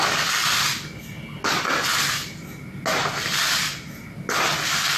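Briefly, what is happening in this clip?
Spoonfuls of granulated sugar scooped from a paper bag with a metal spoon and tipped into a stainless-steel pot.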